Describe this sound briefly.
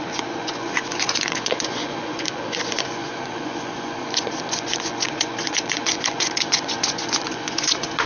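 Small scissors snipping open a trading-card booster pack wrapper.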